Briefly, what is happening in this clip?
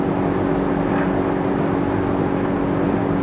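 Steady low hum with hiss, even throughout: the room noise of an indoor space, such as a fan or ventilation drone.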